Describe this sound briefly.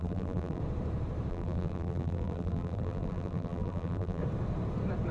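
Heavy tractor unit's diesel engine running steadily under way, a low drone heard inside the cab, with faint voices over it.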